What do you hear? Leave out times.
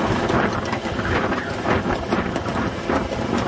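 Ride-on 7.5-inch gauge miniature train running along its track, with the wheels clattering and rattling steadily over the rails.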